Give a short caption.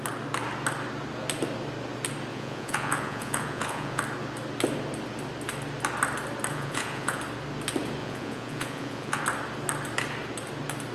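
Table tennis ball clicking off bats and table over and over, in quick irregular runs like rallies, over a steady low hum.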